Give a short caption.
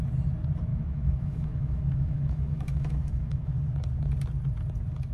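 Steady low rumble of a moving vehicle.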